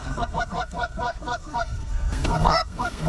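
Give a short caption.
Canada goose honks and clucks blown on a hunter's goose call.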